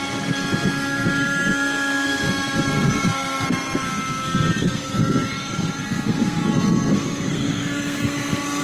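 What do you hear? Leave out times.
Thunder Tiger Raptor 50 nitro RC helicopter in flight: its glow engine and rotors whine steadily, sliding up and down in pitch and swelling louder and fading as it flies back and forth.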